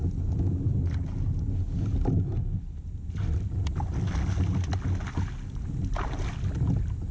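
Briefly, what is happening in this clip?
Wind buffeting the microphone of a camera mounted on a kayak: a loud, steady low rumble, with a few brief louder rustles and knocks from handling gear aboard.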